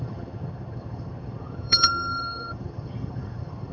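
Smartphone text-message notification ding: a single bright chime about two seconds in, ringing out and fading in under a second, announcing an incoming message.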